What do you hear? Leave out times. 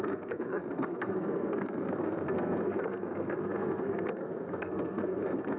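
Steady rumble and rattle of a bicycle rolling over sidewalk and pavement, picked up by a phone mounted on the bike's frame.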